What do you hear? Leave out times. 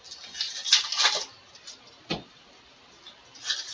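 Foil wrappers of 2017 Bowman baseball card packs crinkling as they are torn open.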